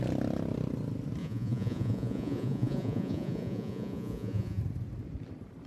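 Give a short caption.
Street traffic at close range.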